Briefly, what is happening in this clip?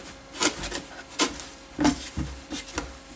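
Dry wipe-like liners and a cardboard box rustling and scraping under the hands as the liners are pushed into the box, in short irregular strokes.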